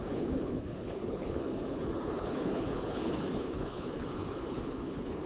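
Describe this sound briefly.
Ocean surf breaking and washing up the beach, with wind noise on the microphone.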